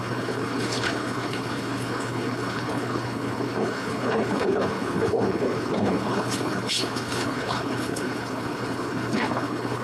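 Wet celosia stems being handled in a plastic basin of chlorine water and moved into a plastic bucket: scattered light knocks, clicks and small wet sounds of stems against plastic, bunched up around the middle with a couple of sharper clicks later. A steady low hum runs underneath.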